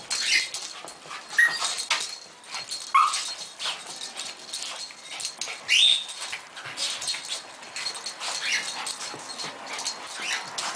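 Two small dogs play-fighting, giving short yips and whines over a run of quick scuffles, with the sharpest yips about one and a half, three, and six seconds in.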